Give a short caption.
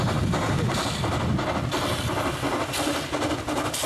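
Small metre-gauge steam tank locomotive passing, its exhaust beats chuffing rapidly and evenly.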